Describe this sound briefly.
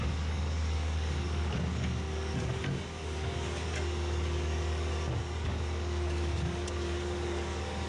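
Diesel engine of a compact loader or tractor running steadily while working.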